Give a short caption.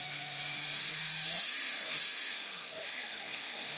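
Echo CS-590 two-stroke chainsaw with a 24-inch bar idling steadily.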